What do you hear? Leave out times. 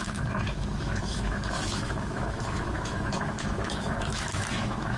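Metal ladle stirring noodle soup in a stainless steel pot: soft liquid sloshing with a few sharp clinks of metal on metal.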